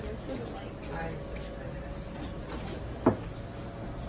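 A single sharp knock about three seconds in as a plastic seedling tray with a clear dome is set onto a mini-greenhouse shelf, over faint background voices and a low steady hum.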